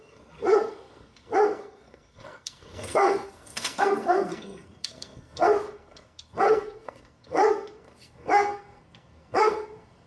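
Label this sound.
dog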